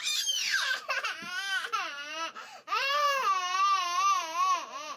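A young child crying hard: a falling cry, then wavering sobs, then one long wavering wail of about two seconds in the second half. The child is upset after a squabble over toys.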